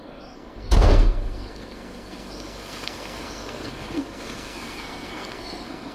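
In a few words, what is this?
door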